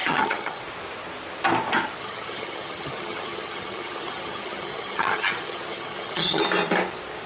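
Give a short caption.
Metal hand tools and engine parts clinking and knocking as a small single-cylinder diesel engine is reassembled.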